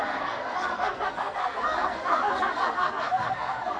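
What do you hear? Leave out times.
Laughter.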